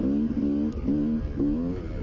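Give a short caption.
1995 Honda CRE 250 two-stroke enduro engine, heard from on board, revving up and down as the bike is ridden along a dirt trail.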